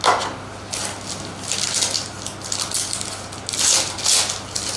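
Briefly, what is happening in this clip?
A foil-wrapped trading card pack torn open and crinkled by hand.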